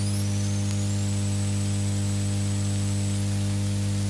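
Steady electrical mains hum over a low hiss, with no race or crowd sound. A faint high-pitched whine glides upward in the first second, holds steady, then jumps a little higher near the end.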